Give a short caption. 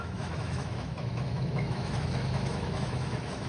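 Metal lathe running steadily with a low drone as steel wire is wound onto a turning mandrel into a coil spring, with occasional metallic clicks.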